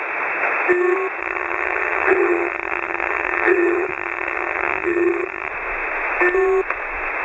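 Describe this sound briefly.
Russian shortwave 'buzzer' station UVB-76 on 4625 kHz, received through a web SDR in upper sideband.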